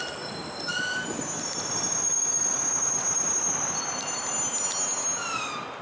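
JR Kyushu 811 series electric train running in and braking to a stop, with a steady high-pitched squeal from about one and a half seconds in, loudest midway, and tones falling in pitch as it halts about five and a half seconds in.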